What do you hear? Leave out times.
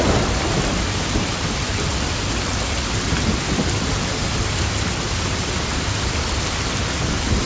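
Steady rain with thunder.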